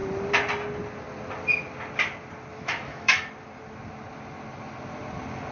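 Sharp metal knocks and clanks, five of them over about three seconds, as a steel crane man basket is climbed into, over a steady machine hum.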